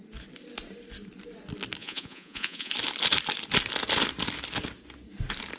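Foil wrapper of a trading-card pack crinkling and tearing as it is opened, with the crackle thickest about halfway through.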